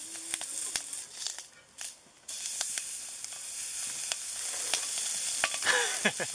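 A thick block of meat sizzling on a hot griddle plate over a small camp stove, a steady fat hiss with frequent sharp pops. The sizzle drops off briefly about one and a half seconds in, then comes back stronger about two and a half seconds in as the block is set down again on a fresh side.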